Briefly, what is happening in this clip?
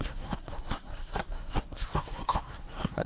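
Close-miked crackling and crunching of shaved ice as a wooden spoon scrapes and scoops through it in a plastic jug, a dense run of small crisp clicks throughout.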